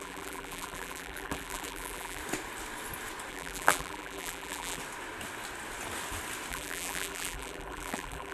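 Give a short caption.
Plastic courier mailer bag crinkling and rustling as it is slit open with a box cutter and handled, with scattered crackles and a couple of sharp clicks.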